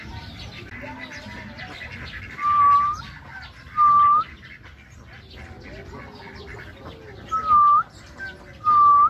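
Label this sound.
whistling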